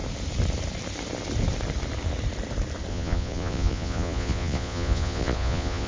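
Torrential rain falling steadily: a dense, even hiss with scattered drop ticks.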